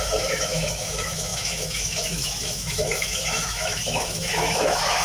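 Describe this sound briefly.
Water running from an outdoor tap and splashing into a plastic basin as stainless steel pots and a kettle are rinsed and scrubbed by hand.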